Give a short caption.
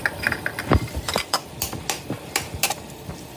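Eggs being cracked into a bowl, with scattered sharp taps and clinks of shell and dishes.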